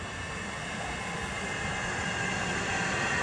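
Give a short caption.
Class 465 Networker electric multiple unit running in along the platform, growing louder as it passes, with a high whine of several steady tones over the rumble of wheels on rail.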